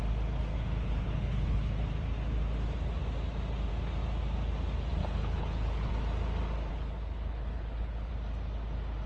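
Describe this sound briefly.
Road vehicle running, a steady engine and tyre rumble.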